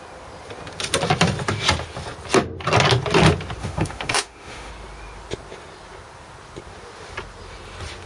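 A run of knocks and rattling clatter from metal panels and fittings being handled in a Land Rover's cab, lasting about three seconds and ending in a sharp click.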